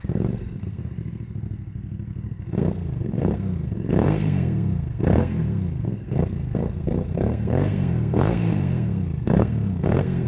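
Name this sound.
motorcycle exhaust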